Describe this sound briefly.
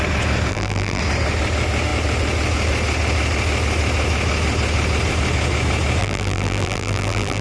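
Crawler-mounted rock drilling rig running steadily in a quarry: a heavy diesel engine drone with a fast, even rattle from the drilling.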